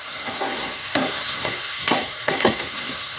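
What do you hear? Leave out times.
Wooden spatula stirring green beans in a wok, scraping and knocking against the pan in irregular strokes over a steady sizzle of the beans in hot oil and water.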